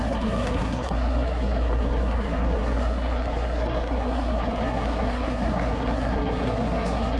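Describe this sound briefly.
Manitou telehandler's diesel engine running steadily, heard from inside its cab.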